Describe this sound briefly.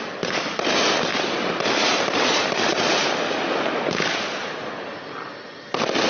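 A 24-shot, 500 g consumer fireworks cake (Magnus WD-44) firing shot after shot: repeated sharp bangs over a continuous rush of noise.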